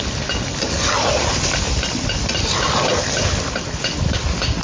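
Metal spatula stirring goat boti curry in a metal kadai, scraping and clicking against the pan, with a few sharper taps near the end.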